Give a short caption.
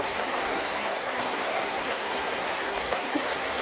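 Soft, steady rushing of flowing water, like a stream, with no change throughout.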